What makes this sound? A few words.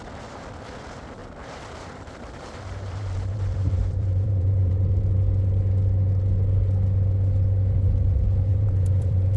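engine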